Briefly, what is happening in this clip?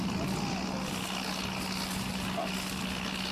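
Open-field ambience: wind noise on the microphone over a steady low hum, with faint voices of field workers in the background.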